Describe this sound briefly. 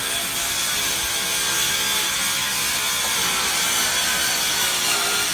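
Oscillating multi-tool running steadily as it cuts into the foam insulation core of a SIP panel.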